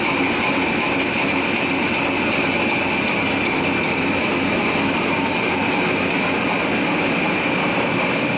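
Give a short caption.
Napkin paper folding machine running steadily: a continuous, even mechanical clatter with a steady high tone over it.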